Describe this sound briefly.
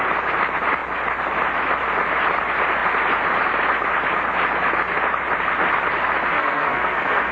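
Theatre audience applauding steadily, with a couple of brief high whistle-like tones.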